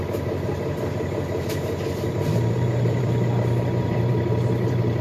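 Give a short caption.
2021 Nova Bus LFS hybrid transit bus heard from inside.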